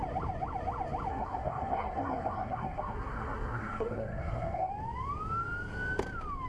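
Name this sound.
fire engine siren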